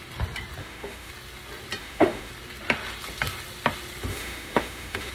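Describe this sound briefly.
Spatula stirring chopped shrimp in a hot skillet, knocking and scraping against the pan in irregular strokes, over a faint steady sizzle.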